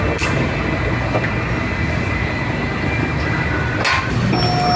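Steady body-shop background noise with a sharp metallic clank about four seconds in as a removed car body part is set down on a metal parts stand, followed near the end by a short steady tone.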